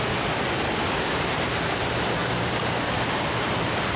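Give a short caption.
Steady rush of flowing water, slowly growing fainter.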